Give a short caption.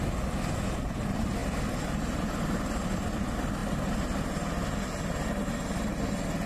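Airbus H130 (EC130) turbine helicopter running on the ground with its rotor turning, a steady loud rotor and engine noise with a thin high turbine whine on top.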